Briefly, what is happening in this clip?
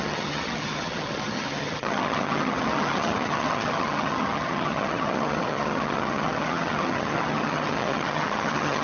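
Steady indoor background noise.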